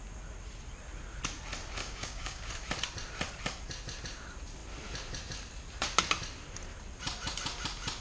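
Airsoft fire: three runs of sharp clicking snaps from BB shots, starting about one and a half seconds in, the loudest cluster about six seconds in.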